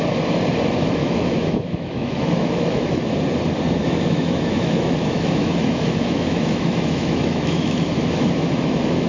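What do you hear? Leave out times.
Semboku Rapid Railway 3000 series electric commuter train pulling into a station platform: steady rolling noise of its cars running past and slowing.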